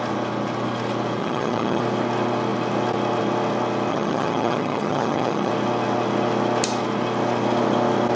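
Drill press switched on about a third of half a second in and running steadily, driving a Tapmatic tapping head that taps a small 2-56 hole in a titanium handle slab; a single sharp click about six and a half seconds in.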